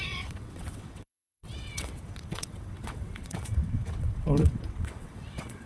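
A black cat meowing twice: a short high-pitched meow at the start and a shorter one about one and a half seconds in.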